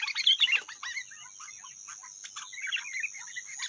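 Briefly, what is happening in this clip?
Small songbirds chirping and singing in rapid, overlapping bursts of notes throughout, over a steady high-pitched drone.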